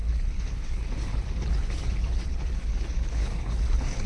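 A car on the move: a steady, deep rumble of engine and road noise.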